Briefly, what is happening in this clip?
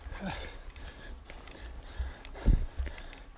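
Ibis Mojo HDR 650 mountain bike riding down a dirt trail.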